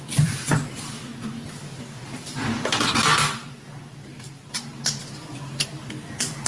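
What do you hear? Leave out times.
Small plastic toys and packaging being handled: a scatter of sharp clicks and taps.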